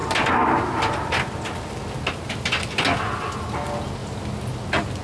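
Light rain: irregular raindrop ticks and taps, close to the microphone, scattered through a quiet background, with one brief louder sound about half a second in.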